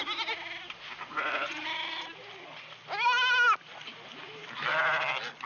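Goats bleating: several bleats in a row, some of them wavering. The loudest is a clear, drawn-out bleat a little past halfway.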